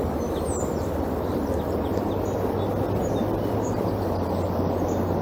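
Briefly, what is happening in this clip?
Steady outdoor rain-and-wind noise picked up by the nest camera's microphone.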